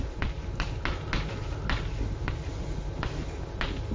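Chalk tapping and clicking against a blackboard while writing: about eight sharp, irregular taps.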